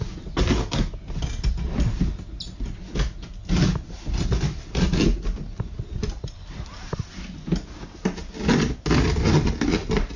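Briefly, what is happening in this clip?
A box resizer tool's blade scoring down the walls of a cardboard box: repeated scraping of cardboard with irregular knocks as the tool is worked along the box.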